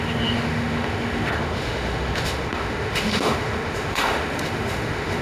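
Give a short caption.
Tennis balls knocking off rackets and bouncing on a hard court, a dozen or so sharp irregular pops and thuds, with a few bird chirps.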